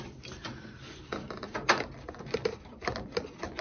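Scattered clicks and light knocks of hands working inside a spin dryer's cabinet, with one sharper click about two seconds in.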